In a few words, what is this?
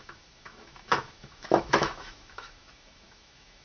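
screwdriver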